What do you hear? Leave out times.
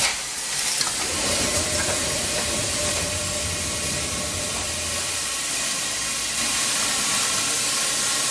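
CHIRON gantry milling machine running, its spindle head swivelling and travelling: a steady hiss with a faint constant whine.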